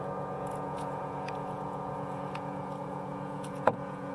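A steady motor hum with several held pitches, with a few light clicks and one sharper knock near the end.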